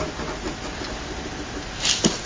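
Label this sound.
pen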